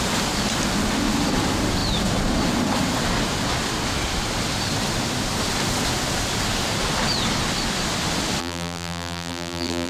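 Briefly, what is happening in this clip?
ATR 72 twin turboprop climbing out after takeoff.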